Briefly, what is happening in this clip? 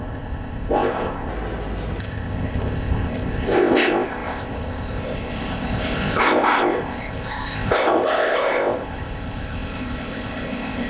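Norfolk Southern SD70ACe locomotive's air horn sounding five short-to-medium blasts, over the low rumble of approaching diesel locomotives.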